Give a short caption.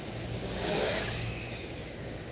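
MJX X600 hexacopter's six propellers buzzing steadily in flight.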